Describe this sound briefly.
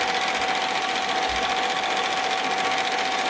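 Super 8 film projector running: a steady mechanical whir with a constant hum, unchanging throughout.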